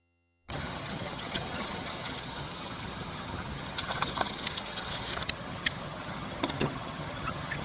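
Burger bun toasting in an aluminium mess tin on a camp stove: a steady sizzle with scattered light crackles, starting under a second in. A thin, steady high tone runs over it.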